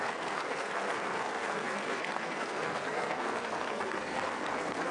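Audience and people on stage applauding: a steady stretch of many hands clapping.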